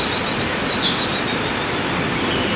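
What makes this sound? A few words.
birds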